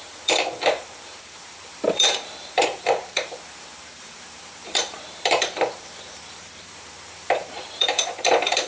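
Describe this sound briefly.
Small metallic clicks and clinks in short, uneven bursts, with pauses between: hand tools and steel parts being worked on a car's rear hub and suspension knuckle during reassembly.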